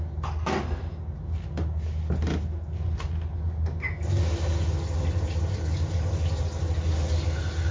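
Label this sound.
water tap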